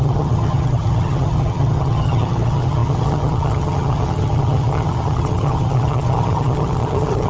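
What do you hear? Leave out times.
Cessna 172S's fuel-injected Lycoming four-cylinder engine idling, heard from inside the cabin.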